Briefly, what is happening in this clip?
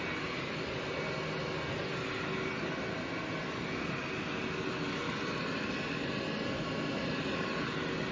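Workhorse upright vacuum cleaner running steadily as it is pushed back and forth over carpet: a constant motor drone with a steady high tone over it.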